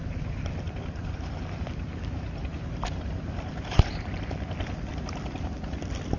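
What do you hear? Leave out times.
A steady low outdoor rumble, with two sharp clicks.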